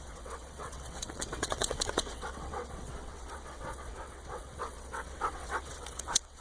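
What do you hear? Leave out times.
Goats running about on soft, muddy pasture: scattered hoof thuds and rustling.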